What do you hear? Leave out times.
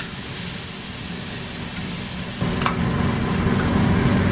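Stir-fry sizzling in a hot wok as a metal wok spatula and ladle scoop it out.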